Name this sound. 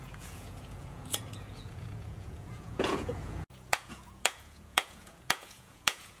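charcoal stove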